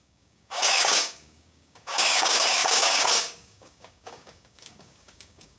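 Nerf foam-dart blaster being fired: a short burst of two sharp cracks about half a second in, then a longer run of five or six cracks and air puffs a second later. Faint scattered clicks and rustles follow.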